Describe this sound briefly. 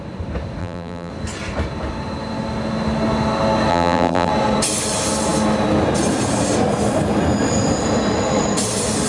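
Rhaetian Railway Allegra electric railcar and its red carriages passing close on a curve.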